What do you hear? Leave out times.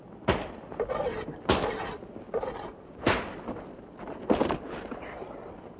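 Sound of a fistfight.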